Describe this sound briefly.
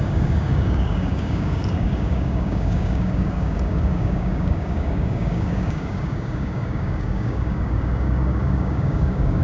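Road noise of a moving car heard from inside it: a steady low rumble of tyres and engine.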